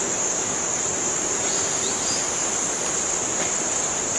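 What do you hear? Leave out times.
Steady high-pitched insect chorus over faint outdoor hiss, with a few faint short chirps.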